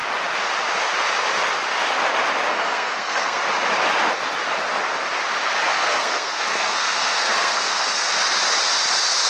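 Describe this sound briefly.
Steady rush of wind and road noise on a vehicle-mounted GoPro while driving, with no clear engine note.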